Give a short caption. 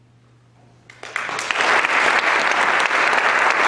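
A faint low hum.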